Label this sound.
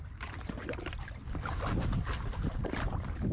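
water splashing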